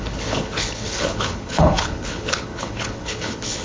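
Hands in plastic food-prep gloves kneading bread dough in a stainless steel bowl: a run of short rustles and soft slaps, with one louder thump a little under two seconds in.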